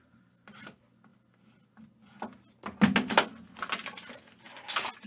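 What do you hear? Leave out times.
Trading-card packaging being handled.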